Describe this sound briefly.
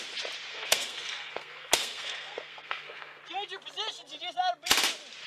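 Small-arms gunfire in a firefight: irregular single rifle shots and quick clusters of shots, each a sharp crack echoing off the surrounding mud walls.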